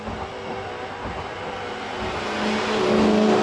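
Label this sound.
race car engine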